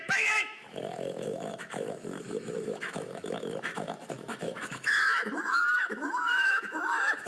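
A man making pig noises with his mouth into a cupped handheld microphone: a run of low, rough grunting, then high squeals that slide up and down from about five seconds in.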